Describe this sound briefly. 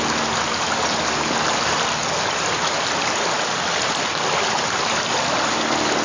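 Shallow creek water running and trickling steadily over a riffle.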